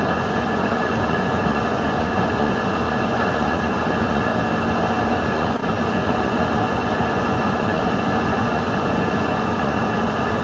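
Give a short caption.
A steady machine-like hum with several constant tones over a noisy bed.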